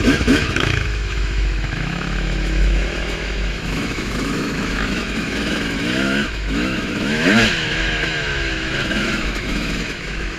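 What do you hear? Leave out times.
Honda CR250 two-stroke dirt bike being ridden hard, its engine revving up and backing off again and again, with wind buffeting the helmet-camera microphone.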